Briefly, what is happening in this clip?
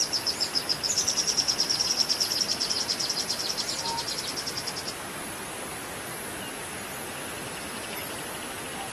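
Insect trilling outdoors.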